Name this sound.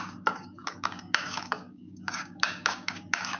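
spoon and bowl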